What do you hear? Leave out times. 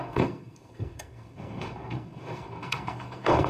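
Metal loaf pans of freshly baked bread knocking as they are set down on a glass-ceramic stovetop. A series of sharp knocks.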